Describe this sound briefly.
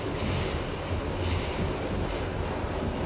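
New York City subway train running through a tunnel, heard from inside the car.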